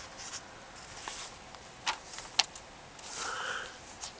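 Paper pages of a handmade junk journal being turned by hand: a few light clicks and a short rustle of paper.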